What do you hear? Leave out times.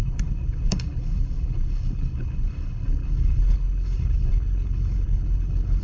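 Steady low rumble of a car driving slowly, heard from inside the cabin: tyre and engine noise.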